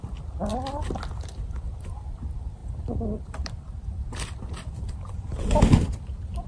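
Backyard hens clucking softly, two short rising calls about a half and three seconds in, over faint clicks and rustles of the birds scratching and pecking in garden soil. A louder brief noise comes about five and a half seconds in.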